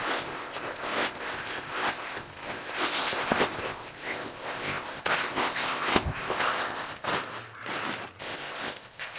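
Nylon sleeping bag rustling as it is shaken out and spread over an inflated sleeping pad, with irregular swishes and crinkles.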